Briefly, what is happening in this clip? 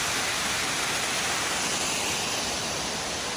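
A large waterfall pouring down a granite cliff, a steady loud rush of falling water.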